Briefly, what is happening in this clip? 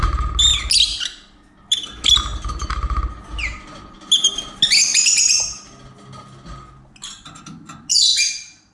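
Lovebirds calling: many short, sharp, high-pitched chirps and shrill screeches in quick bursts, with a few dull low thuds between them.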